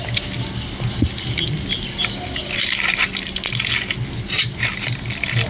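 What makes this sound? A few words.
fish scaling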